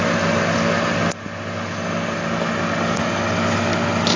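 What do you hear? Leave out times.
Radio-controlled Freewing Mosquito model plane flying past, its twin electric motors and propellers whining with a pitch that wavers as it moves, over a steady low hum.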